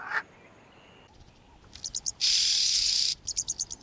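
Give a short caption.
Swainson's spurfowl calling: bouts of harsh, swooping notes, the longest a fast run of about ten in a row.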